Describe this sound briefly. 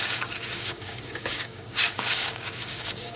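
A stack of paper journaling cards being leafed through by hand, each card slid off the pile with a short papery swish.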